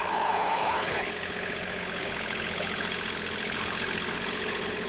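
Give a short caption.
Compact excavator's engine running steadily while it digs.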